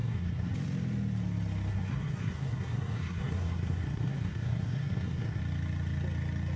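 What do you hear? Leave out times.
A vehicle engine running steadily, like a truck idling.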